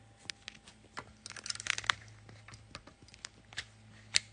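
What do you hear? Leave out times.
Handling noise of a phone being moved and repositioned: scattered rustles and sharp clicks over a steady low hum.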